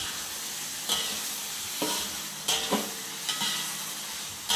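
Beef rendang sizzling in the pot while it is stirred, with a utensil scraping and knocking against the pot several times, loudest around the middle and near the end. The meat is being stirred often so the cooking-down sauce doesn't scorch.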